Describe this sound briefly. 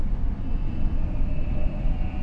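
Odakyu 5000 series train heard from inside the car: steady wheel and rail rolling noise under the whine of its Mitsubishi SiC inverter traction motors.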